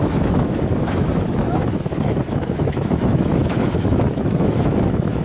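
Strong wind buffeting the microphone: a loud, steady rumbling rush of noise with a couple of brief gusty surges.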